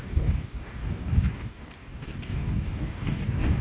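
Wind buffeting the microphone in a low, uneven rumble, with a few soft footfalls on grass and heather.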